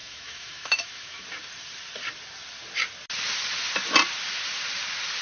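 Sausage, squid rings and vegetables sizzling in a hot wok, with a few clinks of a metal spatula as the food is stirred. The sizzle becomes louder a little past three seconds in.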